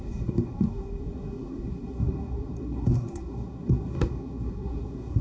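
Scattered sharp metal clicks and taps, about six, the loudest a little past the middle, as a small tool works at the retaining clip of a Dom Sigma pin-tumbler lock cylinder to take it apart.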